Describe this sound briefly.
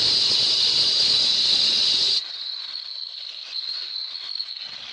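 Handheld electric stone saw cutting through a granite slab, a steady high-pitched whine.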